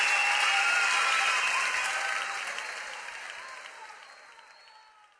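Audience applauding, fading out steadily until it cuts off near the end.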